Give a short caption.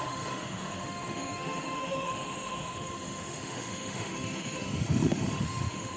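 Ivolga EG2Tv electric multiple unit rolling slowly past the platform, its traction drive whining with a falling pitch as it slows, over a steady high squeal.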